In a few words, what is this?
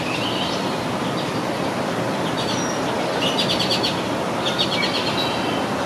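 bird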